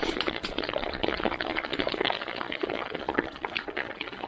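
Water and freeze-dried smoothie powder sloshing inside a plastic stand-up pouch as it is shaken and worked by hand to mix them, with a rapid, irregular crinkle of the pouch.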